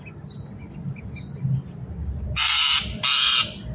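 Two loud, harsh squawks in quick succession from a rose-ringed (Indian ringneck) parakeet, each about half a second long, starting about two and a half seconds in. Faint short chirps come before them.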